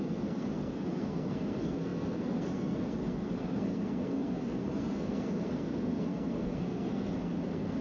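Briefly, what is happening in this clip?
Moscow Metro 81-760/761 'Oka' train running at steady speed, a continuous rumble of wheels on rail with no breaks.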